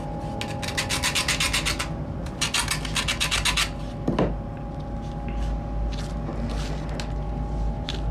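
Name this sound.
scraping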